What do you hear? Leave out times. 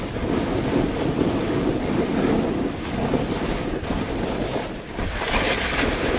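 Wind rushing over the microphone of a body-mounted camera as a snowboard slides and carves down groomed snow, a steady noisy rush with a few brief louder swells.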